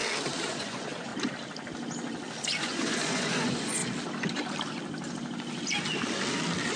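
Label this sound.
rowboat oars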